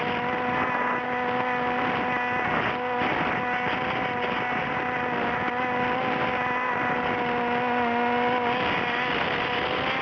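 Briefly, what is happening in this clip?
Model aircraft's motor running steadily, heard from the camera on board.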